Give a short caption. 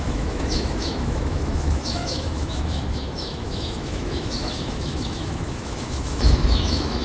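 Polishing sponge rubbed back and forth under medium pressure over a dull plastic headlight lens with polish cream, making quick, repeated squeaks.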